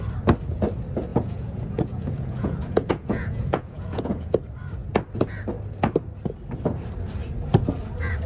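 Large fish knife cutting a black trevally on a wooden chopping board: irregular sharp knocks as the blade strikes the board between slicing strokes.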